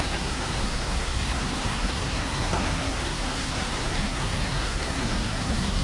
the rain is almost over - zoom - H1